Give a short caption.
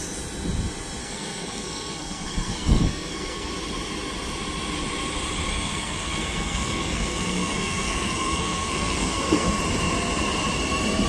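Z 50000 "Francilien" (NAT) electric multiple unit pulling out.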